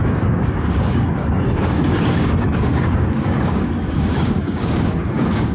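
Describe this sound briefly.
Bus engine and road noise heard from inside the cabin, near the engine cover beside the driver.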